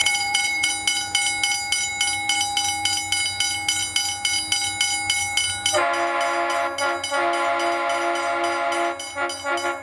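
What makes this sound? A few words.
crossing bell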